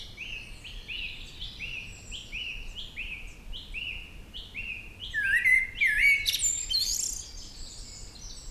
Sound effects > Animals
Subject : A bird in the "Combe du moulin" Date YMD : 2025 04 18 14h10 Location : Gergueil France. Hardware : Zoom H5 stock XY capsule. Weather : Processing : Trimmed and Normalized in Audacity.